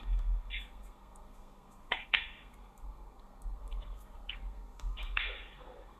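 Snooker cue striking the cue ball, then the cue ball clicking sharply into the pink about one and a half seconds in; the pink is potted.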